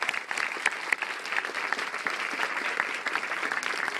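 A crowd of people applauding, a dense, steady clatter of many hands clapping.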